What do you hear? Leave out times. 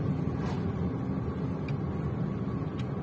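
Car being driven, heard from inside the cabin: a steady low hum of engine and tyres on the road, with a couple of faint clicks.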